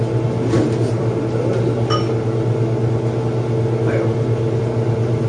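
Steady electrical hum of a running microwave oven, with one short ringing clink about two seconds in.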